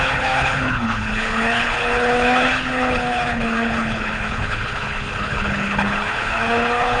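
Nissan four-wheel-drive's engine revved hard under load climbing a rock wall, held high and sagging briefly between three surges of revs.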